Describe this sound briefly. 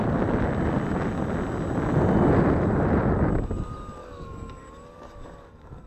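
Strong wind buffeting on an action camera's microphone aboard a flying RC plane.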